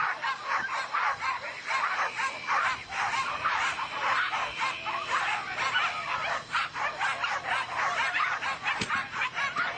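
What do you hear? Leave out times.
Dogs barking nonstop, many short barks close together and overlapping.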